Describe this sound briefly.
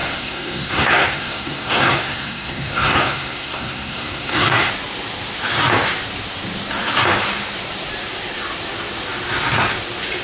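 Kitchen knife slicing an onion into half rings on a plastic cutting board.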